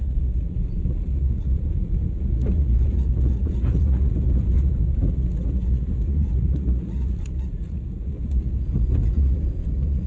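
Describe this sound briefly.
Steady low rumble of a taxi's engine and road noise, heard from inside the cabin as the car drives through traffic.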